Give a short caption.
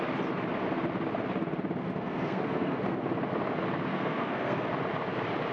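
Rescue helicopter hovering above a cliff during a hoist pickup, its rotor and turbine engine running steadily.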